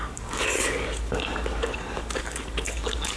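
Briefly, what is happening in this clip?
Close-miked eating sounds: a person biting and chewing curried eggs and chicken taken by hand, with many short wet clicks, over a steady low hum.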